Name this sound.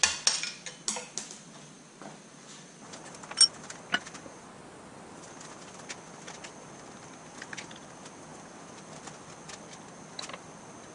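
hammer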